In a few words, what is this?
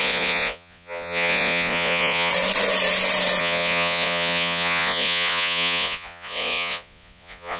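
toy motor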